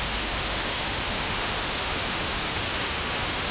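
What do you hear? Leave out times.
Steady, even rainfall in a thunderstorm, with a faint low rumble now and then.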